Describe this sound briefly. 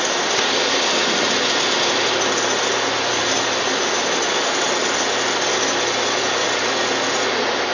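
Steady mechanical running and hiss of a high-pressure air fill charging a Brocock Bantam air rifle's reservoir through its quick-connect fill probe, towards 250 bar, to test that the newly fitted firing valve holds without leaking.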